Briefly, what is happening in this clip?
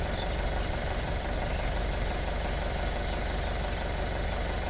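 A vehicle's engine idling steadily, with a low, even hum.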